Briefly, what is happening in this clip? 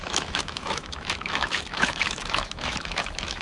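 Water splashing and pouring as a clear plastic zip-top bag is dipped into the water and lifted out, spilling in irregular splashes and trickles.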